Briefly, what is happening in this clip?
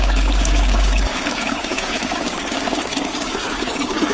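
Small mountain stream trickling and splashing over rocks, a steady water sound.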